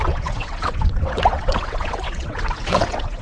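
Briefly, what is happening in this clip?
Kayak paddling on open water: paddle blades dipping and splashing, with water sloshing against the hull.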